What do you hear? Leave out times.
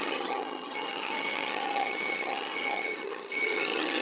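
RC articulated dump truck's onboard sound unit playing a diesel engine running.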